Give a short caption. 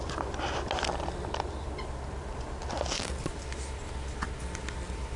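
A few sharp clicks and taps.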